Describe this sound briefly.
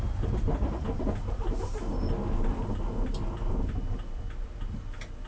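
In-cabin low drone of a BMW E90 330i engine running near idle as the car rolls slowly in light traffic, with low road rumble. Occasional light clicks and rattles come from the stripped cabin.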